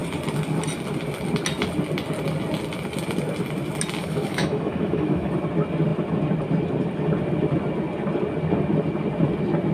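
Steady low rush of a gas stove burner flame, with a few light metal clicks in the first half. A brighter hiss over it stops about four seconds in.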